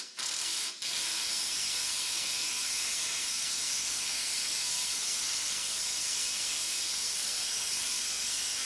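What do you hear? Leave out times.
Milwaukee cordless impact wrench driving front suspension bolts tight, with rapid hammering.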